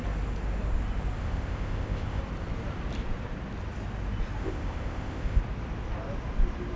Piata Uniri, walking the area
Walking around Piata Uniri, traffic, construction works, people
Romania